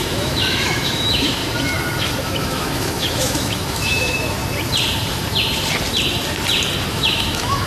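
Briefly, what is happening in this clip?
Forest ambience.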